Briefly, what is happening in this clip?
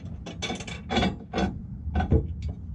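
Metal dock hardware being handled: a backing plate and washer fitted onto threaded rods, giving irregular clinks, scrapes and rattles of metal.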